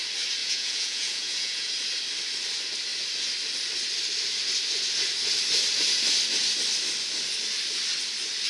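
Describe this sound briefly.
Freight train's coal hopper cars rolling past close by: steady, hissing rumble of steel wheels on rail.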